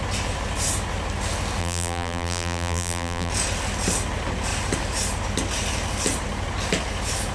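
Sawmill machinery running steadily with a low drone. Hissing bursts come about twice a second, and a few sharp knocks fall in the middle.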